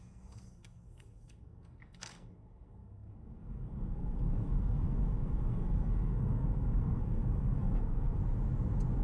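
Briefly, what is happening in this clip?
The 3.0-litre V6 diesel of a Mercedes-Benz E 320 CDI, heard from the cabin: a low rumble at slow speed, with many scattered light clicks and ticks.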